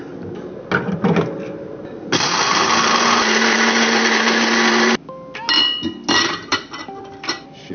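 Small electric blade coffee grinder running on whole coffee beans for about three seconds, a loud steady whir with a constant hum, cutting off abruptly. Clicks and knocks come before and after it as the grinder and pour-over gear are handled.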